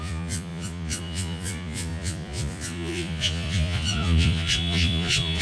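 A small animal's repeated high-pitched chirping calls, about three or four a second, getting louder about halfway through.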